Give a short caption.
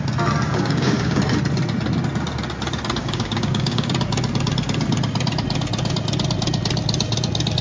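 Cruiser motorcycle engine running steadily at low speed, just above idle.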